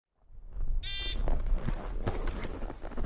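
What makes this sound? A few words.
gunshot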